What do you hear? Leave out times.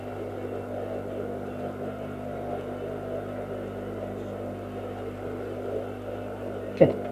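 Steady low electrical hum.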